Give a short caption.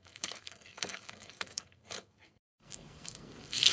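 Hands working slime.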